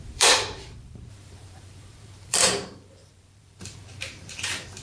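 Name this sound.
sewing machine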